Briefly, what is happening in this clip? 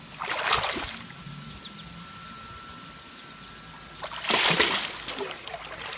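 Pool water splashing and sloshing as a swimmer ducks under for a handstand and comes back up.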